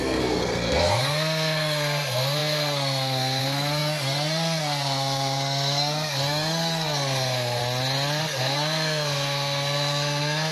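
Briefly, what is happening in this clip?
Two-stroke chainsaw cutting through a teak log at high revs, its engine note sagging and recovering again and again as the chain loads up in the wood.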